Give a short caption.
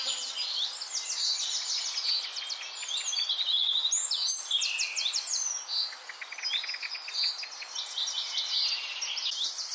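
Birds chirping and singing, a busy mix of quick trills and short rising and falling calls.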